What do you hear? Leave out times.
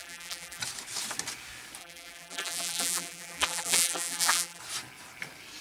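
Handling noises on a craft table: sheets of paper being lifted, shifted and rustled, with a few light knocks and taps, the rustling heaviest late on.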